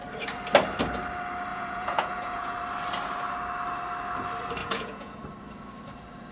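Countertop oven being loaded: a few sharp clicks and knocks as the door opens and a silicone mold is set on the wire rack, then a clunk as the door shuts about four and a half seconds in. The hot oven's running hum is louder while the door stands open and quieter once it is closed.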